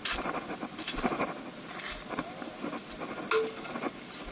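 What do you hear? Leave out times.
Footsteps scuffing and rustling through dry fallen leaves and grass in soft, irregular steps.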